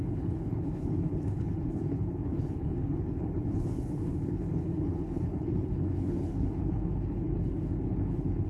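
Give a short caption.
Inside a moving car's cabin: a steady low rumble of engine and tyres on the road.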